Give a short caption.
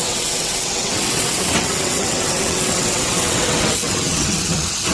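Carpet extraction wand spraying and sucking water from berber carpet as a steady hiss.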